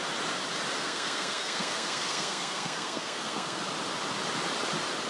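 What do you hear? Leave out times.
Ocean surf: waves breaking and foam washing up the sand in a steady rush.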